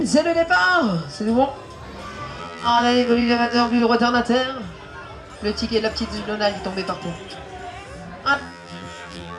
St-Omer (Pas-de-Calais)
Ducasse - fête foraine
ambiance - extrait 2 - fin d'après-midi
Fostex FR2 + AudioTechnica BP425
France métropolitaine, France, 27 February 2022